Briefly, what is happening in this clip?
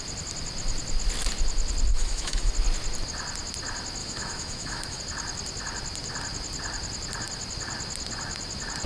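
Night insects chirping in a steady high-pitched chorus.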